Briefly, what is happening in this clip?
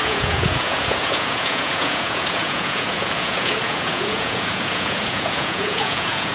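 Heavy rain falling steadily. A few low thumps come through it.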